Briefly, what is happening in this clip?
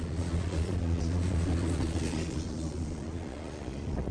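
Double-stack intermodal freight train's container well cars rolling past at close range: a steady rumble of steel wheels on rail that swells and eases, with a few sharp clacks.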